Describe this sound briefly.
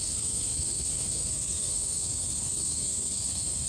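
Cicadas shrilling in a steady, high chorus.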